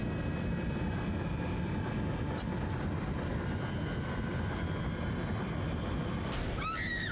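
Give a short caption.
A steady, loud, low rumbling drone with faint held high tones above it, unbroken and without a beat: an ominous sound-design bed from a TV drama's score.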